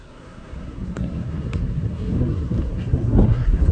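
Wind buffeting the camera microphone: an uneven low rumble that grows louder through the second half.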